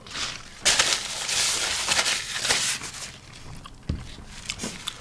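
A man breathing out hard through his mouth in one long hissing breath of about two seconds, then a soft click, as he copes with a mouth burning from hot sauce.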